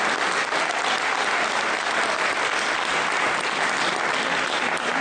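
Audience applauding steadily, the dense clapping of many hands.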